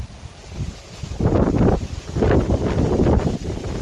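Wind buffeting the microphone: light at first down among the saltbush at ground level, then gusting in irregular rushes from about one and a half seconds in.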